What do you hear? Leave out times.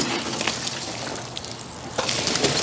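An old sofa bed's metal frame and rotted upholstery being hauled about and set down on pavement.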